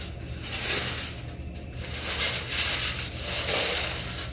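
Tissue paper rustling and crinkling in irregular bursts as a shoe is handled in it.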